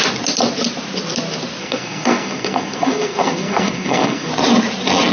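Small clicks and scrapes from fitting an electrical wire into a main switch's terminal, with one sharper click about two seconds in.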